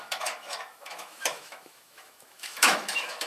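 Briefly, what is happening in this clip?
A dog barking.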